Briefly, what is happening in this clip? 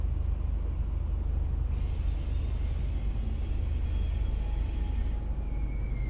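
E001 'Train Suite Shikishima' rolling slowly through a rail yard, with a steady low rumble.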